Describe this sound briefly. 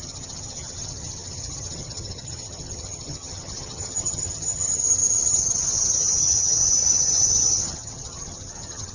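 Cicadas singing in a steady, high-pitched chorus.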